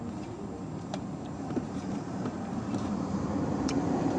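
Hands working plastic dashboard trim and connectors beside a car's steering column: a few faint clicks, then one sharp plastic click near the end, over a steady background noise that grows louder toward the end.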